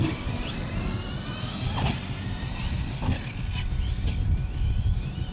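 Electric RC car running on grass, its motor whining up and down with the throttle, with three short knocks, about a second or so apart, from the car hitting the ground.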